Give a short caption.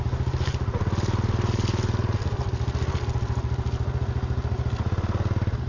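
Small step-through motorbike engine running steadily at low speed.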